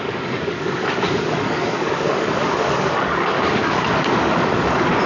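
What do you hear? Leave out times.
Miniature steam train passing close by, its coaches running over the track with scattered sharp clicks. It grows steadily louder as it draws near.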